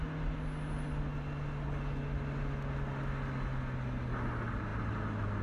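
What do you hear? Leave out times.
A Mazda RX-8's naturally aspirated twin-rotor rotary engine (13B Renesis) running at mid-range revs through its muffler while being driven hard down a winding road.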